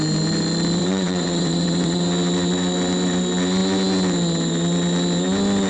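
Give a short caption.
A multirotor drone's electric motors and propellers buzzing loudly and close, as picked up by a camera mounted on the drone. The buzz holds a steady pitch that dips and rises briefly several times, with a thin high whine above it.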